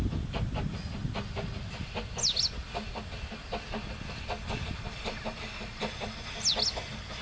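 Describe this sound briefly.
Narrow-gauge steam locomotive Dolgoch, an 0-4-0 well tank, working a train towards the listener, its exhaust beats coming as a quick even rhythm.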